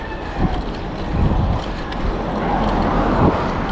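Wind rushing over an action camera's microphone on a moving mountain bike, a steady rumbling noise that swells about three seconds in.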